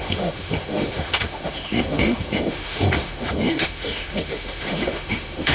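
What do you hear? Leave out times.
Wild boars grunting in their pen, with several sharp wooden knocks as the pen's log and bamboo rails are handled.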